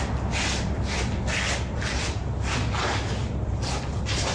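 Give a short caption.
Sneakers shuffling and scuffing on tiled paving in quick, irregular steps, over a steady low hum.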